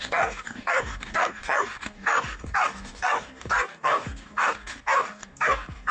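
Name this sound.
dog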